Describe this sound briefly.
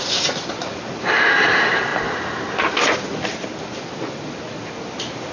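Paper and craft pieces being handled on a desk.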